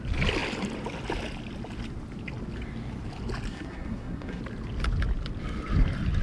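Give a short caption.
Wind buffeting the microphone over water splashing as a hooked nurse shark thrashes at the surface, with scattered small splashes and ticks.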